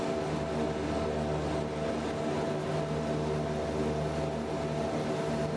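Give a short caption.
BAe Jetstream 31's Garrett TPE331 turboprop engines running, heard inside the cabin as the aircraft taxis onto the runway. It is a steady hum carrying several pitched tones.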